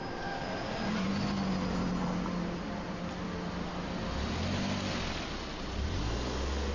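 Two road vehicles passing close by, one after the other: first a car, with engine hum and tyre noise swelling about a second in, then a small van, whose engine brings a deeper steady hum from about four and a half seconds in.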